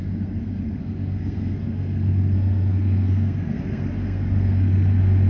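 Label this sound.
rail maintenance vehicle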